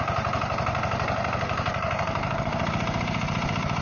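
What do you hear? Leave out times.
Kuliglig hand tractor's single-cylinder engine running steadily while it pulls a plow through wet soil, with a fast, even chugging beat.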